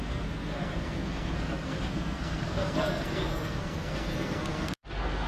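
Town street ambience: a steady low rumble, with faint voices of passers-by talking. A brief dropout to silence about four and a half seconds in.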